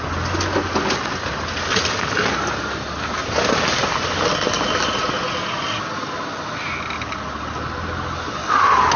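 Game-drive vehicle engine running low and steady as the vehicle creeps along, with scattered knocks; a loud falling squeal near the end.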